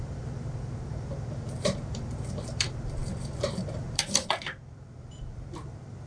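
Industrial lockstitch sewing machine stitching suit-trouser cloth, a steady running hum with several sharp mechanical clicks. The loudest clicks come in a cluster just before the running noise drops away, about four and a half seconds in.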